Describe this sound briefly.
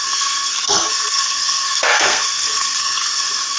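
Sliced onions sizzling in hot oil in a pressure cooker as they are fried until lightly browned, a steady hiss.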